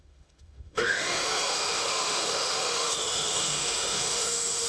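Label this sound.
cut-off saw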